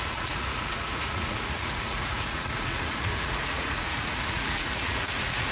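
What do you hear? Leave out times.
Long HO scale model freight train rolling on its track.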